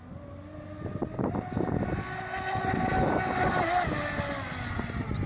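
Radio-controlled fast-electric race boat running at speed, its motor whine growing louder as it approaches and dipping in pitch a little after four seconds in as it goes by. A low rumble of wind on the microphone lies underneath.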